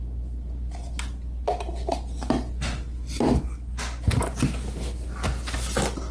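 Irregular clicks and knocks of plastic cups and packaging from an epoxy resin kit being handled and set down on a table, the loudest knock about three seconds in.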